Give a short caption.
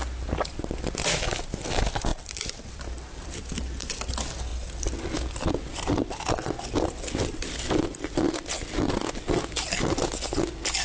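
Crushed ice being bitten and chewed.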